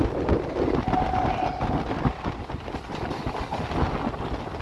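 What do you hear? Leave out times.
MMTS suburban electric train running on the track, a steady rumble.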